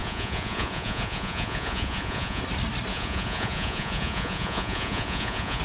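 MerCruiser 496 Mag HO 8.1-litre big-block V8 inboard with chrome headers idling steadily, heard up close in the open engine compartment: a deep, even exhaust note with no revving.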